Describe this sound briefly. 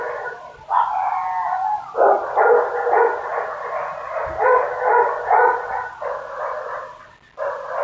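A dog whining and yapping again and again: first a drawn-out whine.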